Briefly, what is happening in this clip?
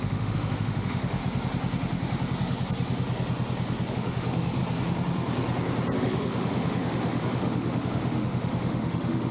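Honda Rebel 500's parallel-twin engine running at a low, steady, evenly pulsing note.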